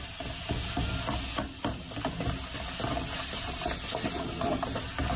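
Pork sausage meat starting to fry in an aluminium pot, with a steady sizzle, while a spoon scrapes and knocks against the pot many times as the meat is broken up.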